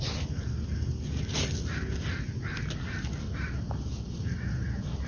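Husky puppy digging and nosing in gravel: stones scratching and clicking under its paws and snout, with the sharpest click about one and a half seconds in. A few short harsh bird calls sound in the background in the middle.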